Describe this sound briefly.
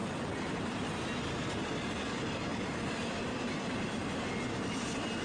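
Long string of empty intermodal flat and well cars on a freight train rolling past at speed: a loud, steady rattle and clatter of wheels and empty car bodies on the rails, with faint thin wheel squeals now and then.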